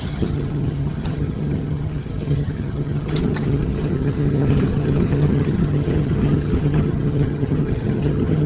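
Wind rumbling on the microphone of a camera carried on a moving bicycle: a steady low rush with no pitch.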